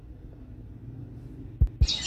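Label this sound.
bird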